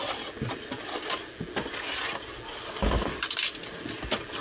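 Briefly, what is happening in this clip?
Irregular clicks, taps and rattles of an Xbox 360 Trinity console's plastic shell and metal chassis being handled and taken apart by hand, with a few louder knocks scattered through.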